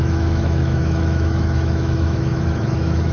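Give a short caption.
Outboard motor of a small open boat running steadily at cruising speed, with hiss from wind and water.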